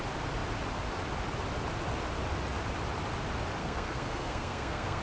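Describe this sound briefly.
Kamo River water rushing, a steady, even wash of sound with no breaks.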